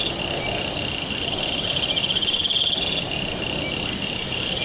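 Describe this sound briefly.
Crickets chirping in a steady night chorus, with regular repeating chirps.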